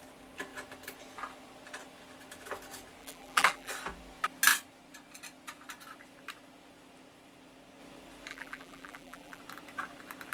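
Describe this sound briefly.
Small clicks, taps and knocks of 3D-printed plastic connectors and wooden dowels being handled and screwed together. The sounds are scattered and irregular.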